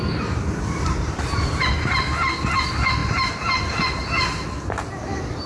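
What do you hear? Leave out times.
Many short, high-pitched calls repeating rapidly, from small animals such as kittens or birds, over a low steady rumble.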